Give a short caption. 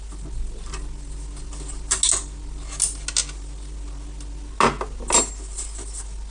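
Hard plastic parts of a Canon MF216n laser printer clicking and knocking as its casing and hinge mount are worked with a screwdriver: scattered sharp clicks.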